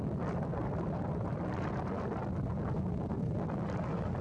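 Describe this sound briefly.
Wind buffeting the microphone outdoors: a loud, steady, fluctuating low rumble with no clear bird calls standing out above it.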